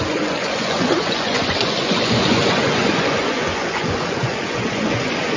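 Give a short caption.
Small Baltic Sea waves washing in over shallow sand at the shoreline.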